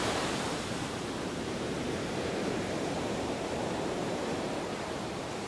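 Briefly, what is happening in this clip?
Sea waves breaking on a beach.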